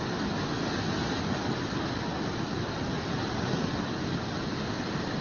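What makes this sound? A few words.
floodwater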